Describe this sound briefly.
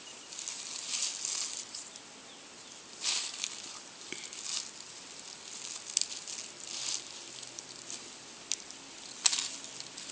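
Thin clear plastic bag rustling and crinkling in short, irregular bursts as lumps of kaolin clay are handled inside it.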